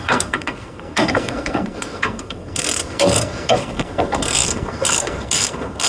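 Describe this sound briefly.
Hand socket ratchet clicking as it tightens the four nuts holding a Timken unit-bearing hub to a Dana 60 steering knuckle. A few irregular clicks come first.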